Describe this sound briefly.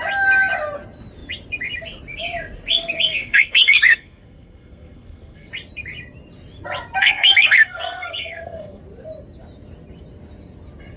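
Red-whiskered bulbul singing.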